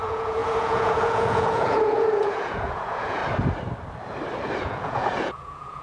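Electric locomotive-hauled train passing close by, with a loud rushing rail rumble and a steady tone that dips slightly in pitch and fades about two and a half seconds in as the locomotive goes by, then rough wheel and coach noise. The sound cuts off suddenly near the end to a quieter, distant train.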